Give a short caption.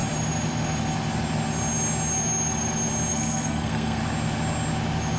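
Diesel engines of an asphalt paver and the dump truck tipping mix into it, running steadily under load.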